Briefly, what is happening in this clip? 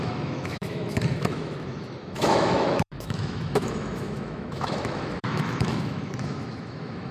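A basketball bouncing on a hard gym floor as a player dribbles, sharp irregular thuds with footsteps between them.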